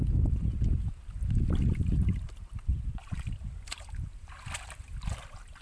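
Hands sloshing and squelching through shallow muddy water while feeling for fish in the mud, with low rumbling stretches at the start and near the end and a few small splashes in between.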